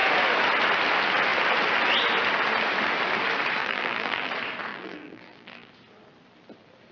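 Studio audience applauding, the clapping dying away about four and a half seconds in, with a short whistle about one and a half seconds in.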